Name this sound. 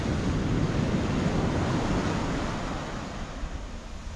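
ocean waves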